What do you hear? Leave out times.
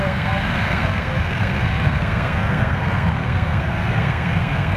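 Jet airliner engines on the takeoff roll: a steady distant roar that grows slightly louder.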